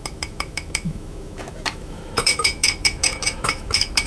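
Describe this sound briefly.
A metal utensil clinking against a mixing bowl: a quick run of sharp taps early on, a few scattered light ticks.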